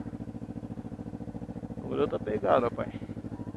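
Kawasaki Ninja 250R's parallel-twin engine idling steadily at a standstill, with an even pulsing beat. A short burst of voice comes about two seconds in.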